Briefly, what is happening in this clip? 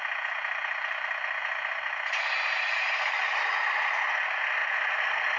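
Model locomotive sound-decoder noise from a small speaker.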